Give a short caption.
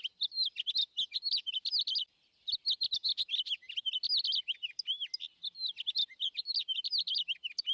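A finch singing.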